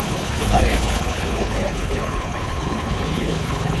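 Busy street ambience: car traffic with a constant low rumble and the scattered voices of people nearby. A thin, steady tone is held for about a second and a half in the second half.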